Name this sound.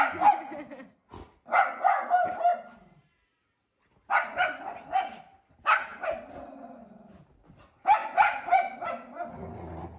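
dog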